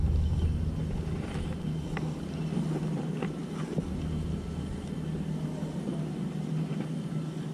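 A steady low drone like a distant engine, with a few faint clicks and one sharp click about four seconds in.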